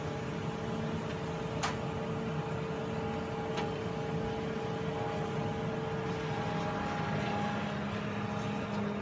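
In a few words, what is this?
printer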